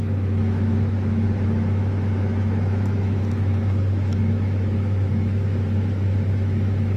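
New Holland T6080's six-cylinder diesel engine running steadily under load at about 2000 rpm while pulling a 42-disc harrow through stubble, a constant low drone.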